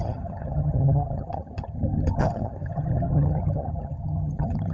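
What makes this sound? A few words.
air gun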